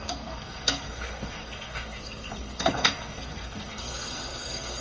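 Diced potatoes frying lightly in mustard oil and ghee with a steady sizzle, while a metal spoon stirs them, clinking sharply against the pot about a second in and again near three seconds.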